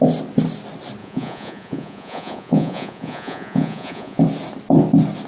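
Marker pen writing on a whiteboard: a string of short separate strokes of handwriting, the loudest few near the end.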